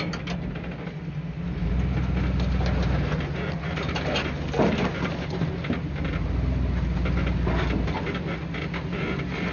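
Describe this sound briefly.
Truck engine running under load off road, revving up and easing off, while branches and brush scrape against the body and snap with sharp crackles.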